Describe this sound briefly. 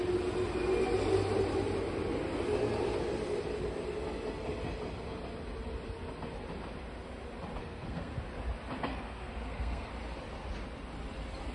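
JR 201 series electric commuter train, with chopper-controlled motors, accelerating away from a station.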